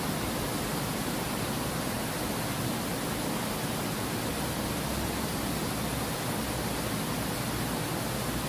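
Steady rushing of water spilling over a low concrete weir into a channel.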